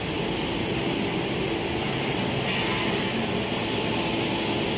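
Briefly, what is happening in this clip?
Bodor P6 12 kW fiber laser cutter cutting through 30 mm metal plate.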